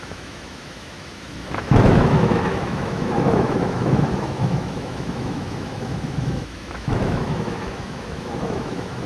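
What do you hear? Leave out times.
Heavy tropical rain pouring steadily on foliage and ground.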